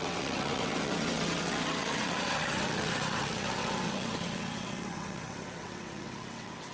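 A motor vehicle passing by: a low engine hum and road noise swell to a peak about one and a half seconds in, then slowly fade away.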